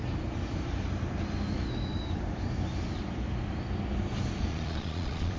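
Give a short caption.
Steady low engine rumble with a faint hum running under it, and a few faint high chirps over it.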